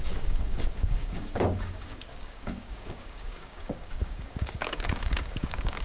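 Rain falling, its drops tapping irregularly on the surroundings and on a cardboard box held overhead; the tapping gets denser and closer about four and a half seconds in. A short sound falling in pitch stands out about one and a half seconds in.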